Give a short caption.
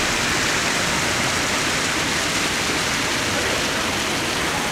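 A steady rushing noise, even and unbroken, like running water.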